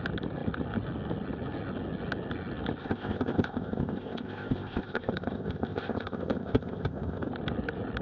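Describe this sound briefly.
Mountain bike riding over a rough dirt and grass trail: steady rush of wind on the microphone and tyre rumble, with frequent sharp rattles and knocks as the bike and the mounted camera jolt over bumps.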